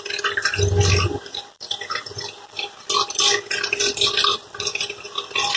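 Light water dripping and splashing, a scatter of small drips, with a soft low thump about half a second in.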